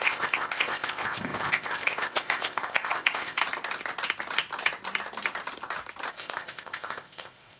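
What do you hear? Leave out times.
Audience applauding.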